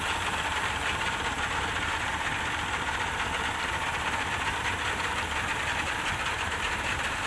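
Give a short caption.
Twin freshly overhauled two-stroke outboard motors running at a steady idle with their cowlings off, a dense, even mechanical drone; they smoke heavily because the rebuilt engines still hold a lot of oil.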